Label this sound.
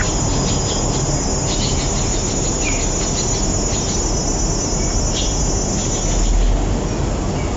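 insects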